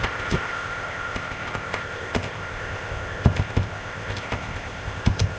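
Keystrokes on a computer keyboard while code is typed: scattered clicks, singly and in short clusters with pauses between, over a steady low hum.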